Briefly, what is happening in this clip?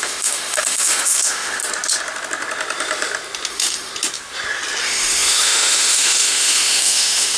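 Marbles rolling along a plastic marble-run track: a steady rolling rattle with many sharp clicks scattered through it.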